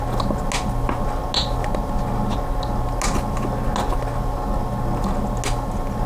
Sound effects > Objects / House appliances
A sour slurper bottle opening and closing.